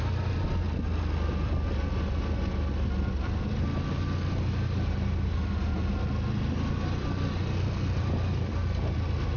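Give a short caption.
ATV engine running steadily while under way, with a continuous haze of ride noise beneath it.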